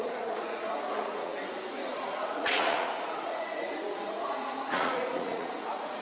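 Pool cue striking the cue ball with a sharp click about halfway through, followed about two seconds later by a softer knock of a ball striking a ball or rail on the table. Voices murmur in the background of a large room.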